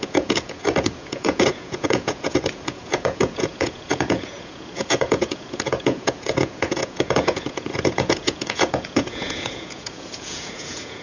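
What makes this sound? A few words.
metal file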